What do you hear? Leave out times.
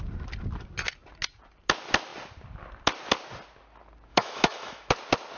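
Semi-automatic pistol fired in quick pairs of shots, about seven pairs in all.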